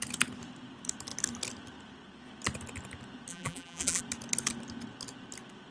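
Typing on a computer keyboard: quick, irregular key clicks, with a lull of about a second partway through.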